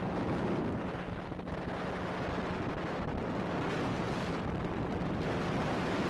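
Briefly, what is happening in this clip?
Speedboat engine droning steadily at speed under heavy wind buffeting on the microphone.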